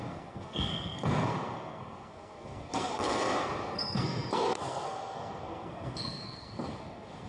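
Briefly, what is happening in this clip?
Squash rally: the ball hitting the rackets and the court walls, each hit echoing in the enclosed court, with short, high sneaker squeaks on the wooden floor. The hits come in bunches.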